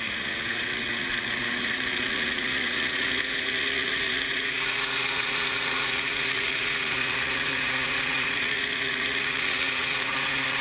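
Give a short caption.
Paramotor engine running.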